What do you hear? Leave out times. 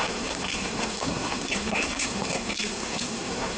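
Eating fresh shrimp spring rolls: biting and chewing through soft rice paper and crisp lettuce, with irregular crunches and wet mouth clicks, over a steady low hum.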